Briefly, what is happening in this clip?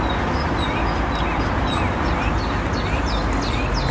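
Small birds chirping, short repeated calls over a steady background hiss.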